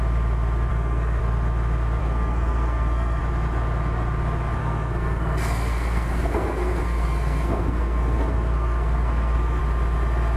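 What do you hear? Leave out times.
Interior sound of an Odakyu 1000-series electric commuter car: steady hum of the air conditioning and onboard equipment, loud throughout.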